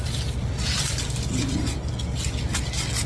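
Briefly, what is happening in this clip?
Light rustling, clicks and scrapes of artificial greenery stems and leaves being handled and pushed into floral foam.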